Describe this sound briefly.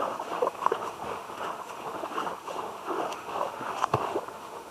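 Water splashing and dripping around a kayak being paddled on a river: a steady patter of small plops and splashes against the hull.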